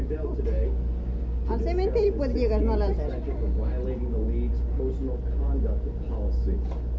New York, Times Square, shoe cleaning
New York, NY, USA, 9 September 2010, 11:56